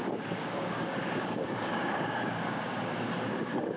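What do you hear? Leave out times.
CrossCountry Voyager diesel multiple unit passing close alongside the platform, its underfloor diesel engines running and its wheels rolling on the rails in a steady, loud rumble.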